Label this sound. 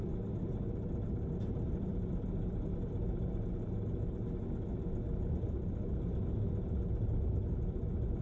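truck engine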